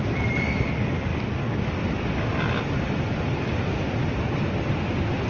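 Steady outdoor background noise, a low rumble and hiss with no clear single source, with a short, faint whistled bird call about half a second in.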